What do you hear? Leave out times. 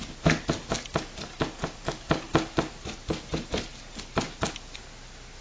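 Crumpled plastic wrap loaded with paint dabbed again and again onto paper.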